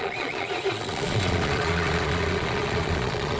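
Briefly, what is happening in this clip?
Tata BS6 truck's diesel engine starting, heard from inside the cab.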